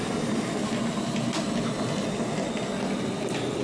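Hattons OO gauge Andrew Barclay 0-4-0 saddle tank model locomotive running slowly along the layout track: a steady whir from its small electric motor and gears, with a couple of sharp clicks as the wheels cross rail joints and points. The model is on its first run and not yet oiled.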